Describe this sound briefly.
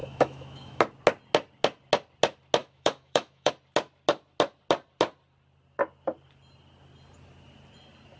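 Hammer driving nails into a birdhouse made of old weathered cedar boards.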